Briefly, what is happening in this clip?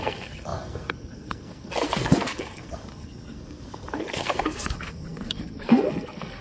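Water swishing and splashing around an inflatable pontoon boat as the angler's finned feet kick beneath it.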